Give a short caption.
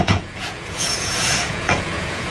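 Silicone spatula stirring raw rice grains being toasted in oil in a nonstick pan.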